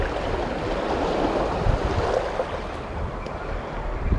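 Small, calm waves washing onto a sandy beach at the water's edge, with a low rumble of wind on the microphone.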